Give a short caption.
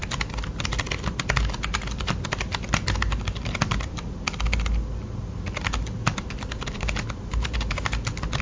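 Typing on a Keychron K3 low-profile mechanical keyboard with brown switches.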